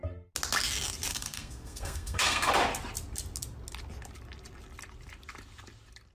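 A dog licking yogurt from a small plastic cup and its peeled foil lid: quick wet licks and smacks mixed with crinkling of the foil and plastic. It is loudest about two and a half seconds in and then fades away.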